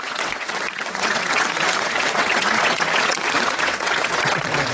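Crowd applauding, a dense patter of many hands clapping.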